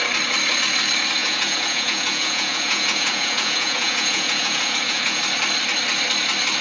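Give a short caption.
Husqvarna 110 two-stroke chainsaw idling steadily between cuts.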